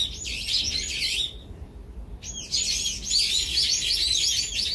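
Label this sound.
bird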